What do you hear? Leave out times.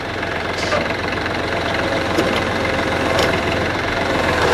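Front-loader tractor's engine running steadily as it pulls on a tow chain, with a few sharp knocks over the top.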